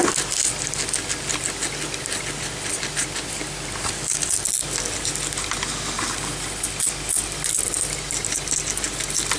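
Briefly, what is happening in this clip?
Guinea pig nibbling and chewing a green leaf: bursts of quick, crisp little crunches with pauses between.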